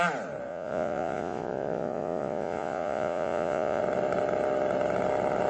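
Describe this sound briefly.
Chainsaw idling steadily, left sitting in the felling cut.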